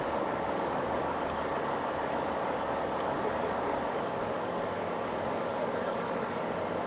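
Fishing boat's engine running steadily under way, a constant drone with no change in pitch or level.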